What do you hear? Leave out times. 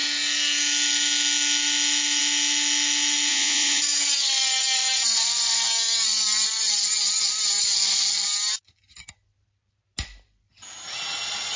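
Electric drill with a twist bit drilling out a rivet in a cast-iron pipe vice body.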